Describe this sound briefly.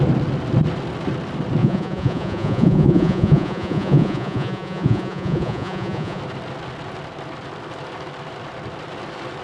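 Thunderstorm.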